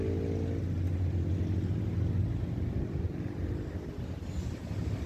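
Road traffic: a motor vehicle's engine running close by with a steady low hum, starting suddenly just after the start.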